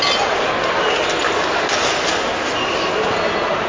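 Indoor ambience of background voices with a steady hiss, broken by a few light clicks and clinks, the sharpest about a quarter second in and just before two seconds in.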